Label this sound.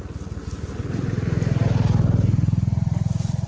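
vehicle engine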